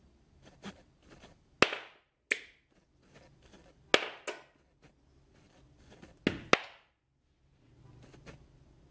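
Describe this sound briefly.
Steel ball of an Orbiter magnetic fidget spinner clicking against and rolling around its neodymium magnet ring in the hand. Stretches of soft whirring as the ball runs around the ring, and several sharp metal clicks.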